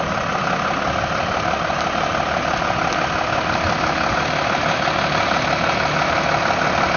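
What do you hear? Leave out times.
Diesel engine of an Iveco rigid lorry running at low speed, growing steadily louder as the lorry creeps closer.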